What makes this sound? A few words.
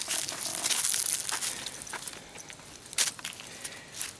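footsteps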